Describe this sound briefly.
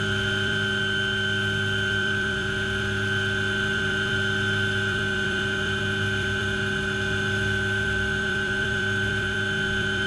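MD500 helicopter's turbine engine and main rotor running steadily at ground idle, heard from inside the cockpit: a constant high whine over a low, gently pulsing rotor drone.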